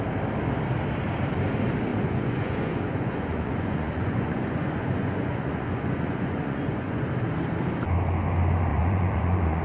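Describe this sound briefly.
Steady outdoor road traffic noise, an even wash of passing cars.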